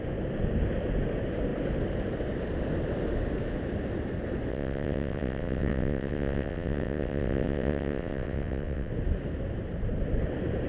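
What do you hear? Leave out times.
Steady wash of sea waves against shore rocks, mixed with wind on the microphone.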